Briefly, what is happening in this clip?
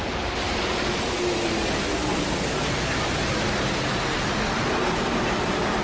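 Steady city traffic on a wet avenue: cars and buses passing, with tyres hissing on the wet road.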